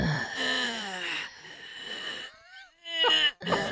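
A person doing an impression of someone's habitual guttural noises: drawn-out throaty groans that slide down in pitch. Short bursts that sound like laughter come in near the end.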